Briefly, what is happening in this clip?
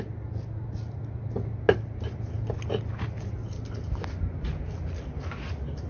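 Stone pestle pounding and grinding chilies and shallots in a stone mortar.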